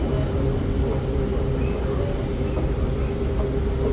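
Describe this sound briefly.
Escalator running: a steady low rumble with a constant hum.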